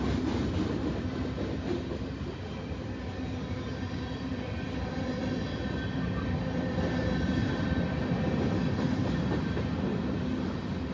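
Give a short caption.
Freight train rolling past at close range: the cars' steel wheels rumble and clatter on the rails, with a few steady whining tones from the wheels over the rumble.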